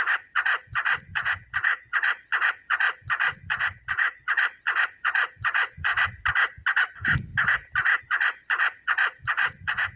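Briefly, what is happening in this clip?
Female chukar partridge calling.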